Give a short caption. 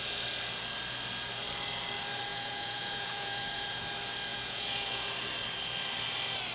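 Electric hair clippers running with a steady hum as they cut short hair.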